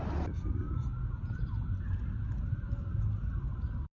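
City street traffic with a low rumble and a faint siren wailing in the distance, its pitch gliding slowly.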